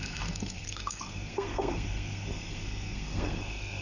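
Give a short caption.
Hands stirring and lifting sliced raw potato strips in a basin of salted soaking water: faint splashes and drips of water at irregular intervals, over a faint steady hum.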